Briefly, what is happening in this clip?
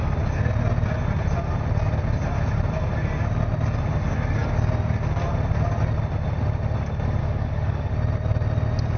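Motorcycle engine idling with a steady low rumble while stopped.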